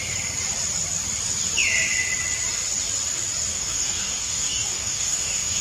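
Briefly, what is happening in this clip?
Outdoor forest ambience: a steady high insect drone, with a low rumble underneath. Over it come short bird calls that drop in pitch.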